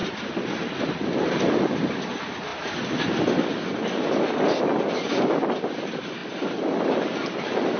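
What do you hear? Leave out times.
Long string of railroad tank cars rolling past, wheels clattering over the rail joints in slow swells.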